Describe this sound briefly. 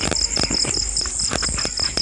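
Crickets chirping steadily in the background, a fine high trill.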